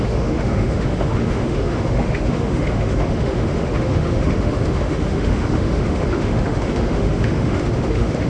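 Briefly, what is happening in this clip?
Shallow water trickling steadily in a concrete-sided ditch, with faint scattered ticks.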